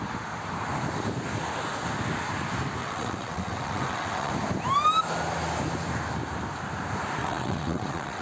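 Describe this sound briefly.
Steady motorway traffic with fire engine sirens.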